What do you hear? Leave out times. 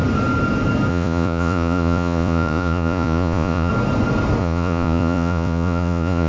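Steady heavy industrial rumble of a steel-plant shop while a crane-held ladle pours molten iron.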